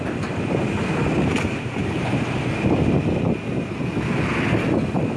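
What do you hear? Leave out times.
Wind buffeting the microphone of a motorcycle riding at speed, with the bike's engine and road noise underneath.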